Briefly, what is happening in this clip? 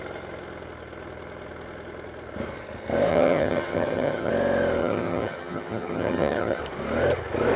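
BMW F 800 GS parallel-twin engine running as the motorcycle is ridden off-road, its pitch rising and falling with the throttle.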